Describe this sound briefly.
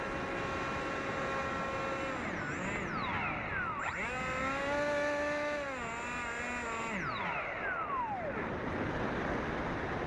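Airflow rushing past the onboard camera of a HobbyKing Bixler RC plane in flight.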